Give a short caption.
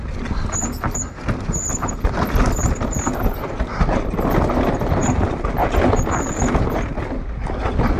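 Downhill mountain bike running fast over a rough dirt forest trail, heard through an action camera: rumbling wind on the microphone mixed with the bike rattling and its tyres knocking over roots and stones.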